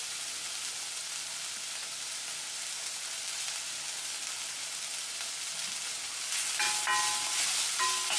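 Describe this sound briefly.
Sliced onions and spices sizzling steadily in oil in an enamel-lined pot.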